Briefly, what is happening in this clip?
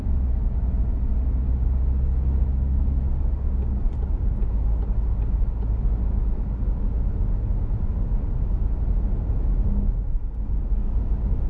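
Car engine and road noise heard from inside the cabin while cruising at motorway speed: a steady low drone whose engine hum shifts a couple of times.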